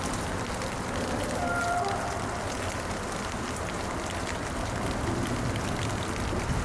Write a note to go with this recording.
moderate rain in front of the hotel entrance. drops on the bushes and taxis stopping.